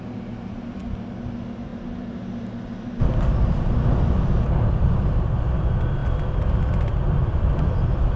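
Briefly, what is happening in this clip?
SEPTA electric commuter railcars running past with a steady low hum.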